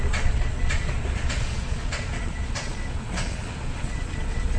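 Tower crane machinery heard from the operator's cab: a steady low hum with a regular clicking about every two-thirds of a second.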